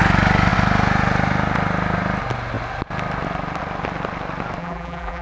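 A small vehicle engine running with an even low pulse over the steady hiss of heavy rain.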